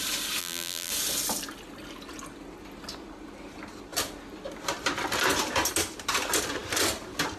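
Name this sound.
dishes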